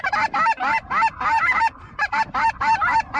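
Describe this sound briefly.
A large flock of snow geese calling, many high, yelping honks overlapping in a continuous chorus.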